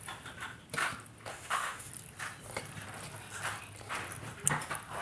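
Close-miked eating sounds: a hand squishing rice soaked in thin ridge gourd curry on a steel plate, with chewing and lip smacks in irregular wet squelches. Near the end, a louder burst comes as a handful goes into the mouth.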